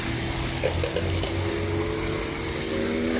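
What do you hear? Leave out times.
Street traffic: a motor vehicle running close by, with a steady droning hum over a low rumble and some pitch glides as it changes speed.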